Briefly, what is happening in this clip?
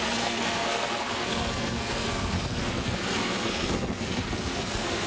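Sikorsky S-76 twin-turbine helicopter coming in to land: a loud, steady rotor beat with a high turbine whine.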